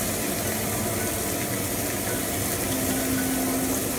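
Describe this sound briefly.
Wagyu skirt steak searing on a ripping hot griddle pan.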